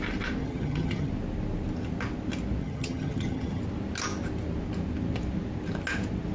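Light clicks and taps of plastic parts of a vacuum cleaner floor head being handled during reassembly, about six scattered over the eight seconds, over a faint low hum.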